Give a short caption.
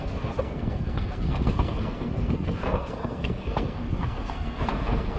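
Mountain bike riding fast down a dry, rocky dirt trail: wind buffeting the microphone over the crunch of tyres on dirt, with the bike rattling and clicking over bumps and rocks.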